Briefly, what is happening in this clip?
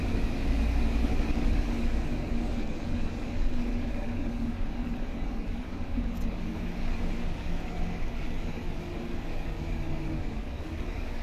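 Scania K320UB city bus's diesel engine and drivetrain heard from inside the passenger cabin while driving: a steady low rumble, with the engine note rising and falling several times as the bus pulls away, changes gear and slows.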